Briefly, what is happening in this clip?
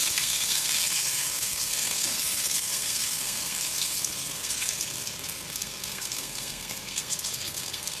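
Giant mealworms (superworms) deep-frying in oil heated to about 300 °C: loud, steady sizzling and crackling of the hot oil.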